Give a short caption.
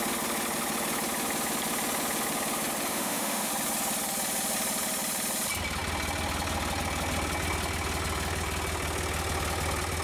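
Long 510 tractor's diesel engine idling steadily just after a cold start, its first run after sitting in the barn all winter.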